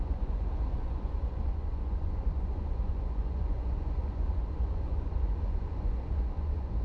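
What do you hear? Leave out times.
Steady low rumble of road and engine noise inside a moving car's cabin.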